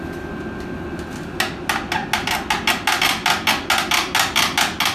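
A rapid series of about twenty sharp knocks, roughly five or six a second, starting about one and a half seconds in: a new part being tapped along its greased mounting slide under the car until it seats.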